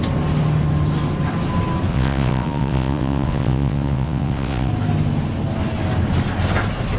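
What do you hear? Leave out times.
City bus's diesel engine and drivetrain running, heard from inside the cabin, with a whine that slides down in pitch as the bus slows toward a red light.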